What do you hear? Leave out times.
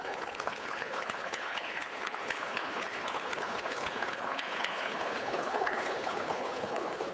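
Guests applauding.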